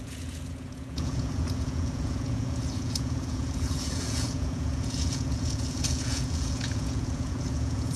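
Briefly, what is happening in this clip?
Plastic-gloved hands handling bubble wrap and washi tape.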